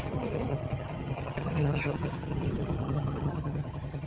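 Wind rumbling on the microphone, a low unsteady buffeting, with faint voices in the background.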